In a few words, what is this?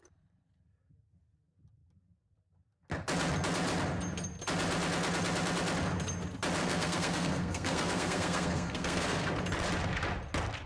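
machine gun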